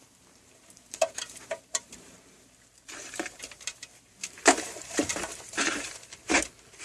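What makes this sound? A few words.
rustling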